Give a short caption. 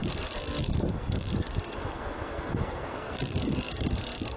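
Hardy Ultralite CC 1000 fly reel's ratchet buzzing in about five short bursts while a hooked chub is played on a bent fly rod. Gusts of wind rumble on the microphone underneath.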